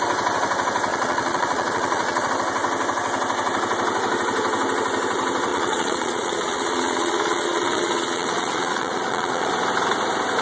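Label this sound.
tractor engine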